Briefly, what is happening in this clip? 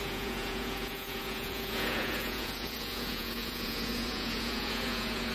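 Robotic MIG welding cell at work: a steady hiss and hum from the welding arc and equipment.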